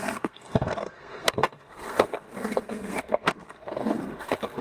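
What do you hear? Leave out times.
Skateboard wheels rolling on concrete.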